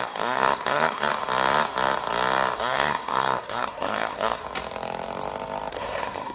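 Small two-stroke chainsaw engine revved up and down over and over, as when cutting into wood. It then settles into a steadier, lower running note that falls slowly, and cuts off suddenly at the end.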